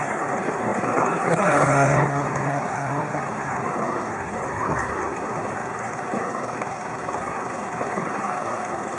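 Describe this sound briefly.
Road traffic at a crossroads.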